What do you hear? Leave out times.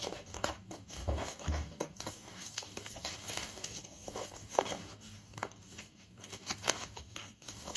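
Cardboard and clear plastic packaging of a GoPro camera box rustling and crinkling as it is handled and opened and the inner tray is slid out of its sleeve. The handling noises are irregular, with a few louder crackles.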